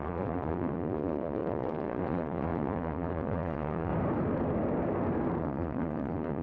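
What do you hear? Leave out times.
Blue Angels F/A-18 jets flying over in a close formation.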